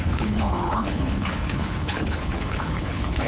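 Footsteps on a paved path: scattered faint clicks of shoes as people walk, with a faint voice in the background about half a second in.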